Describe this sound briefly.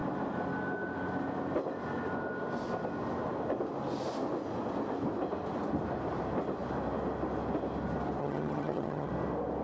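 KiHa 100 diesel railcar running along the line, heard from the driver's cab: a steady diesel engine drone and the rumble of the wheels on the rails, with a faint whine that rises slowly in pitch.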